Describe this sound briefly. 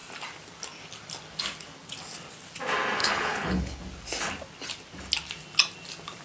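Close-miked chewing with many small wet mouth clicks and smacks as rice and pork curry are eaten by hand.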